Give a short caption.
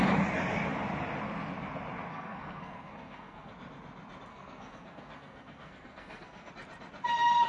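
FS 740 steam locomotive approaching.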